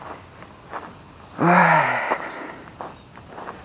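A man's short exclamation "oy" with a falling pitch, about one and a half seconds in, amid a few faint footsteps crunching on brick and concrete rubble.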